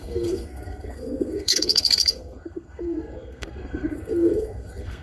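Pigeons cooing again and again, with one loud, shrill, rapidly pulsing parrot squawk about one and a half seconds in.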